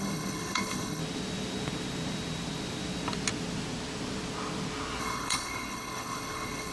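Sharp metallic clicks from a Märklin Telex remote coupler's electromagnet being switched: one about a second in, a faint one midway, and a louder one near the end, over a faint steady hum.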